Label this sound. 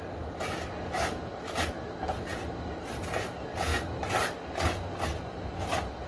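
knife scraping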